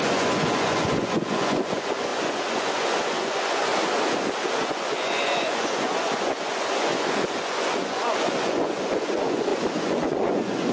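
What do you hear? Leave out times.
Whitewater of a large river rapid rushing steadily through a standing wave hole, with wind buffeting the microphone.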